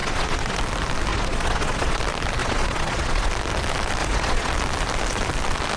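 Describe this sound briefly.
Steady rain falling, a dense patter of many small drops, with a steady low rumble underneath.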